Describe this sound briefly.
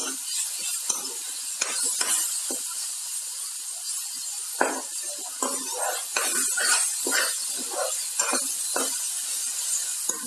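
Chopped vegetables sizzling in hot oil in a kadhai, with a steel spoon stirring and scraping against the pan in many short, irregular strokes.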